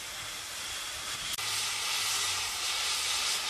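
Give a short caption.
Oxy-fuel cutting torch hissing steadily as its flame and oxygen jet cut through the riveted steel plate of a steam locomotive.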